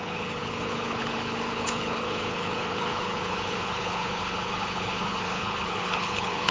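Petrol generator running steadily, a constant engine hum. A sharp click right at the start and a smaller one about one and a half seconds in.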